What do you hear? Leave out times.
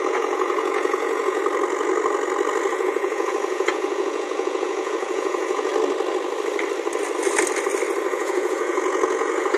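Diesel engine of a JCB 3DX backhoe loader running steadily under working load as its rear bucket digs soil and loads a tractor trolley, with a few knocks and rattles.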